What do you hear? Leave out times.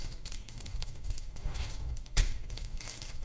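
Foil trading-card pack wrapper crinkling as it is torn open by hand: irregular crackles.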